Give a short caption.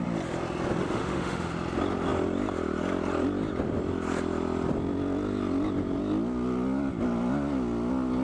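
Honda CRF250R motocross bike's single-cylinder four-stroke engine, ridden hard: it revs up and drops back again and again as the rider works the throttle and gears.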